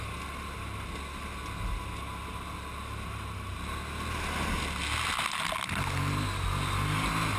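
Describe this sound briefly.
Quad bike (ATV) engine running steadily as it rides along a dirt and gravel track.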